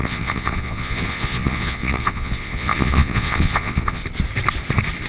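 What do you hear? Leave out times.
Giant Trance full-suspension mountain bike riding over a rough dirt and grass trail: a continuous rumble of tyres on the ground, broken by frequent small knocks and rattles from the bike as it goes over bumps.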